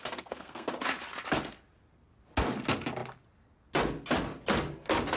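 A smartphone being smashed on a wooden table with repeated hard blows, its glass screen cracking: a flurry of strikes, one heavy blow, then a run of about six quick blows.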